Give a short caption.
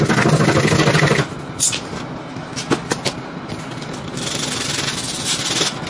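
Putty knife scraping dried white wood filler off a repaired crack in a wooden tabletop, in short repeated strokes.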